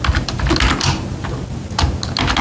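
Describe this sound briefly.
Computer keyboard being typed on in quick runs of keystrokes.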